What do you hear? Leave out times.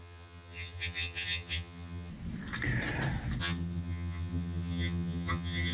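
Scattered small clicks and light taps in a few quick clusters, with quiet gaps between them: small 3D-printed plastic parts being handled on a workbench.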